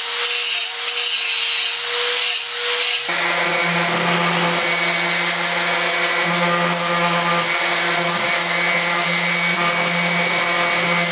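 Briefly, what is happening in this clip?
Angle grinder running and grinding the teeth off a steel reciprocating saw blade, its pitch sagging and recovering as it is pressed into the metal, with a few short breaks in contact.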